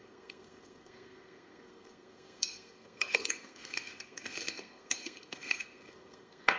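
Glass spice jars clicking and clinking as they are handled and set down on a stone countertop. The sounds are a sharp click, then a busy run of clinks lasting a few seconds, then a louder knock near the end.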